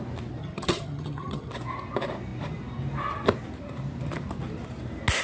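Hard plastic parts of a toy kitchen set clicking and knocking as they are handled: a few sharp taps spread out, the loudest near the end.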